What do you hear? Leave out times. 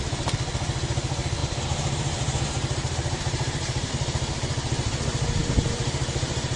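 An engine idling steadily close by, a fast, even low pulsing.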